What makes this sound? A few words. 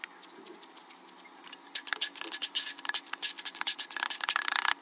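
sand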